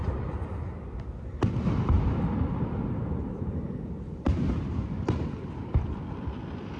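Aerial firework shells bursting: about five sharp bangs at uneven intervals, the first about one and a half seconds in, over a faint background hiss.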